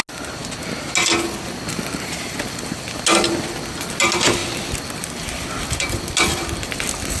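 A few sharp clinks, metal tongs against a plate as grilled sausages are loaded onto it, spaced a second or more apart over a quiet background. A short stretch of room noise at the start cuts off abruptly under half a second in.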